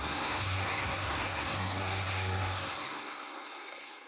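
Corded reciprocating saw with a bi-metal blade starting up and sawing through a wooden board, loud and steady for about three seconds. Near the end the trigger is let go and the motor winds down.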